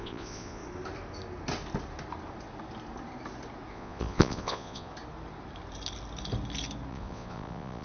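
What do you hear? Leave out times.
Keys jangling and clinking in the hand, in scattered bursts.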